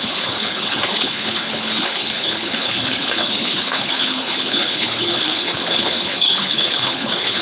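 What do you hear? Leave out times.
Steady outdoor ambience beside a concrete irrigation canal: water running in the canal, with a steady high-pitched drone over it and a few faint clicks.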